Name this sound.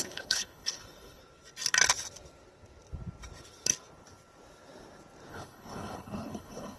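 spirit level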